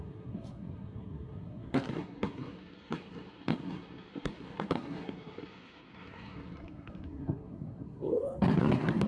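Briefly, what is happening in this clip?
Fireworks going off: clusters of sharp bangs and crackles, with quieter gaps between the volleys.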